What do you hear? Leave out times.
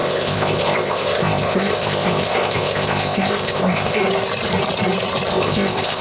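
Water from a hand pump's spout gushing into a partly filled aluminium bucket.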